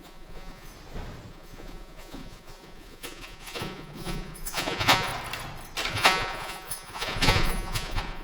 Ascolto il tuo cuore, città. I listen to your heart, city. Several chapters **SCROLL DOWN FOR ALL RECORDINGS** - “Outdoor market in the square at the time of covid19” Soundwalk
“Outdoor market in the square at the time of covid19” Soundwalk
Chapter LIV of Ascolto il tuo cuore, città. I listen to your heart, city.
Thursday April 23rd 2020. Shopping in the open air square market at Piazza Madama Cristina, district of San Salvario, Turin, fifty four days after emergency disposition due to the epidemic of COVID19.
Start at 11:27 a.m., end at h. 11:59 a.m. duration of recording 22’10”
The entire path is associated with a synchronized GPS track recorded in the (kml, gpx, kmz) files downloadable here:
Piemonte, Italia, 23 April